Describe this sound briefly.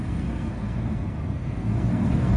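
Diesel front-loader garbage truck with a carry-can arm, its engine running throughout.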